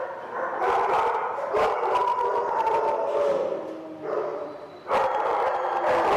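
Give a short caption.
A group of dogs barking, howling and yipping at play.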